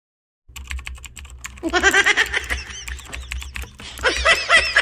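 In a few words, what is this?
monkey typing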